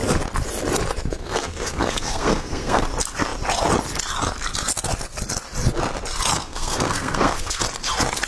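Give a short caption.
Freezer frost and ice being bitten and chewed close to the microphone: dense crunching and crackling that keeps on without a break.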